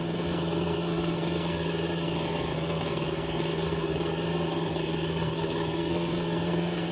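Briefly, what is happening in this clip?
Yamaha Blaster's 200cc two-stroke single-cylinder engine, fitted with a full aftermarket exhaust, running steadily under way on a dirt trail. The note wavers.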